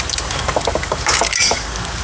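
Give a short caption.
Metal serving utensils clinking and scraping against a stainless steel camp frying pan as vegetables are served out into bowls, a run of irregular sharp clinks, some ringing briefly.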